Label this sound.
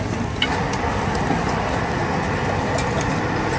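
market ambience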